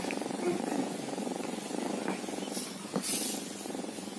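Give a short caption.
Sleeping tabby cat purring steadily, very close to the microphone.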